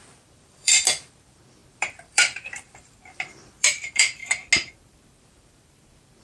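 Metal spoon clinking against a small glass jar and tapping on a ceramic plate while sauce is scooped and spread: about ten short, sharp clinks, a pair about half a second in and a run of them from one and a half to four and a half seconds in.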